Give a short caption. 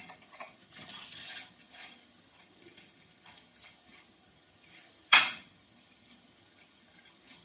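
Steel spoon tapping and scraping against a nonstick frying pan as a thin crepe is rolled up in it: a few separate clicks.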